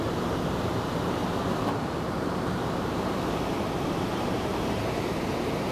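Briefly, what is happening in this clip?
B-17G bomber's Wright R-1820 Cyclone nine-cylinder radial engines running steadily on final approach, with a low, even drone under a rush of airflow, heard from inside the fuselage.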